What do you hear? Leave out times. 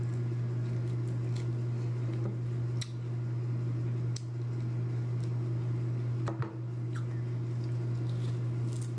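A steady low hum, with scattered small clicks and squishes from a pomelo segment being peeled and bitten into.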